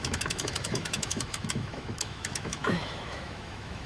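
Patio umbrella's crank ratchet clicking rapidly as it is wound, about fifteen clicks a second for nearly two seconds, then a few slower clicks before it stops.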